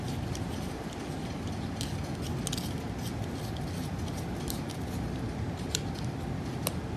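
Small parts of a TIG torch being handled: the tungsten electrode, collet and glass gas-lens cup are fitted together. It gives a few sharp clicks right at the start, then scattered faint ticks, over a steady low hum.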